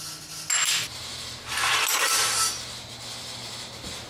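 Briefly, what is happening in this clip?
Small bent sheet-metal pieces clinking against a plywood bench.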